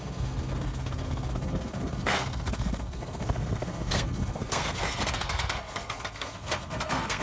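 Wind and engine noise with the gyrocopter rotor spinning as the Reliant Robin is towed, then a bit under five seconds in a rapid, irregular clatter of cracks and knocks begins as the car tips over and crashes.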